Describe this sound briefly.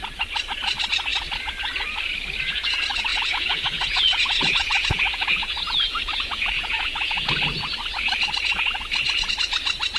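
Steady dense chorus of birds and frogs calling from the reed bed, a continuous overlapping mass of fast chattering, trilling calls.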